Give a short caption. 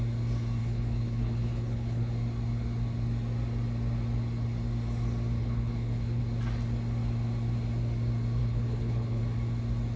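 Steady low drone of subway station machinery, a deep constant hum with an even rumble beneath it that does not change.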